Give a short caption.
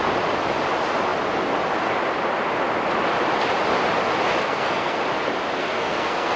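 Ocean surf washing onto a beach: a steady, loud rushing noise.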